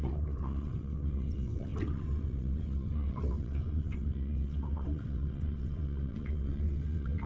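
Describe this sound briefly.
Water lapping and trickling against a small aluminium boat's hull, with faint scattered drips and ticks over a steady low rumble.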